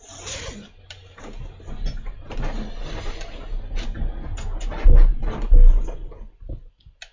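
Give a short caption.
A person shifting about at a desk close to the microphone.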